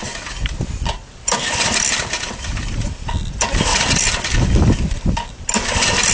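Lawn mower engine being pull-started four times, about two seconds apart: the recoil starter cranks the engine over but it does not catch, because no fuel is reaching the carburettor.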